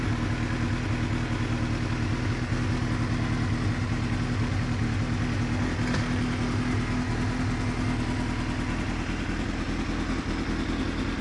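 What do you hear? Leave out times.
Kawasaki ZX750 R (ZX-7R) inline-four engine idling steadily, stationary in neutral.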